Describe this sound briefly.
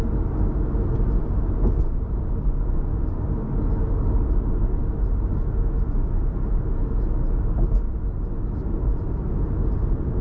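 Steady low rumble of a car driving: engine and tyre noise on the road, even throughout.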